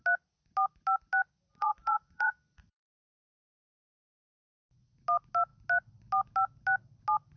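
Dial-pad keypad tones of a Samsung phone running One UI 7: short dual-tone DTMF beeps as the digits 1 to 9 are tapped in quick succession, in groups of three by keypad row, stepping up in pitch row by row. After a pause of about three seconds the same run of beeps starts again.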